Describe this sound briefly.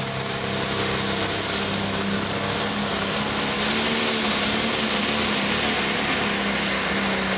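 Diesel pulling engines under full load. A Dodge pickup's diesel holds a steady note.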